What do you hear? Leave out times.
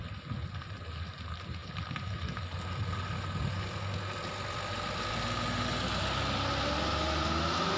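Loaded dump truck driving past close by.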